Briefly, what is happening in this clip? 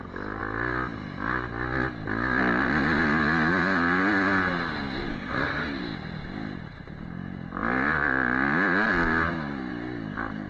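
Dirt bike engine revving hard and easing off again over and over.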